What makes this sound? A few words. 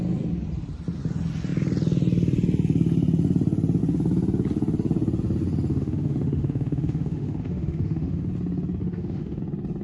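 motorcycle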